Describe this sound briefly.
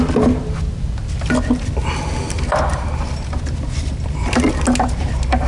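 Scattered clicks and knocks of hard plastic and metal parts being handled and fitted as a plastic intake manifold is set in place on a Ford 4.6 L V8, over a steady low hum.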